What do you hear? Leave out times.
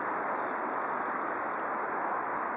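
Distant jet engines of an Airbus A319 running at takeoff thrust during its takeoff roll: a steady, even roar with no clear tones.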